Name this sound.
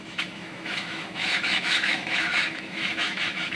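sandpaper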